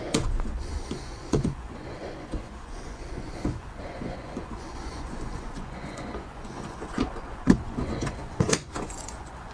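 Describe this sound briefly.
Metal keys and a pin-tumbler lock cylinder clinking and clicking as the cylinder is handled and taken apart with its key, with scattered sharp metallic clicks.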